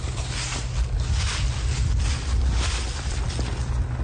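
Dry autumn leaves rustling and crunching as they are kicked and walked through, in repeated noisy swishes over a steady low rumble.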